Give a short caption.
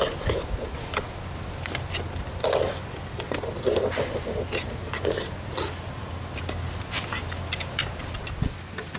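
Water sloshing in a metal wok around eggs, with many sharp clicks and knocks of a metal spoon and eggshells against the wok.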